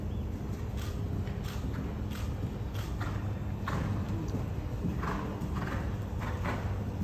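A horse's hoofbeats in canter on sand arena footing, a soft beat about every two-thirds of a second that is clearer in the second half, over a steady low hum.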